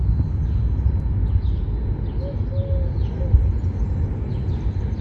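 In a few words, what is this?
ambience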